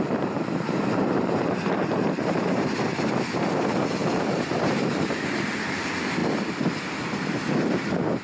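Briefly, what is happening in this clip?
Freight train of tank cars rolling past at close range: steel wheels rumbling on the rails, with irregular clicks and clatter as the cars go by.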